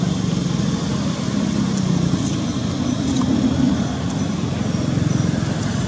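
Steady road traffic noise: the low rumble of vehicle engines and tyres passing on the road.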